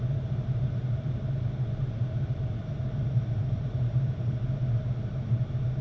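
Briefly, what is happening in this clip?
Steady flight-deck noise inside a Boeing 737-800 on approach: a constant low drone of airflow and aircraft systems, with a fainter steady hum above it.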